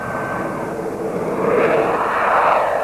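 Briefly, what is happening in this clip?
Jet aircraft flying past, presumably the Tu-144 supersonic airliner.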